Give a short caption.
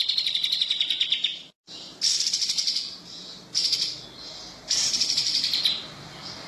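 Caged kapas tembak, a bulbul, singing vigorously.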